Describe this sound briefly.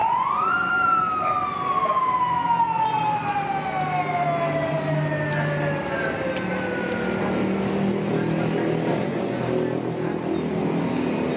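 A siren winds up quickly to a high pitch.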